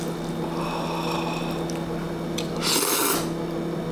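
A person slurping a mouthful of kongguksu noodles from cold soy milk broth: one loud slurp of about half a second, about two and a half seconds in, over a steady low hum.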